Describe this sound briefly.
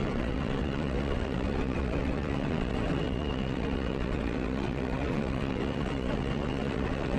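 R160 subway car running through a tunnel, heard from inside the car: a steady rumble of wheels on the rails and car noise, with a faint high whine at times.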